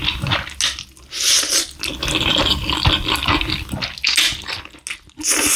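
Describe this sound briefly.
Close-miked eating sounds: slurping and chewing saucy Buldak fire chicken noodles, with wet mouth sounds and chopsticks stirring the noodles on the tray.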